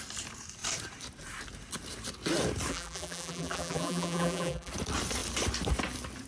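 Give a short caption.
Fabric zippered pencil case being handled, with its zipper rasping and the fabric rustling and scraping under the hands.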